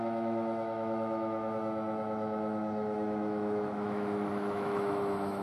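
Federal Sign & Signal Model 5 three-phase fire siren sounding loudly during its Attack test signal, its several tones held near-steady with small shifts in pitch. The owner believes the siren is running under-powered.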